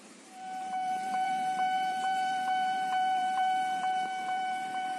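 A KTM diesel locomotive's horn sounding one long, steady blast on a single note as the passenger train passes. Faint regular clicks, a little over two a second, run under it.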